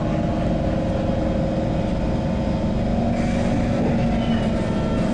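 SMRT C151 metro train pulling away from a station: traction motors whining over the low running rumble of the car. The motor tone rises slightly in pitch about three seconds in as the train picks up speed.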